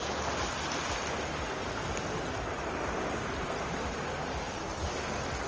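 Ocean surf washing over shoreline rocks and rock pools: a steady rush of wave noise.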